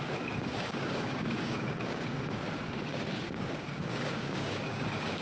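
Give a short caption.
Footsteps crunching on railway track ballast under a steady rushing noise like wind on the microphone.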